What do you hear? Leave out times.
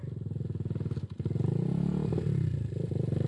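Dirt bike engine running and revving up and down.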